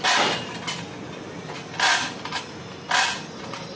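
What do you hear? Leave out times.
Manual 3-ton chain block being worked.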